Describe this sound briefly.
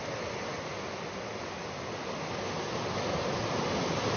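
Sea surf breaking against rocks.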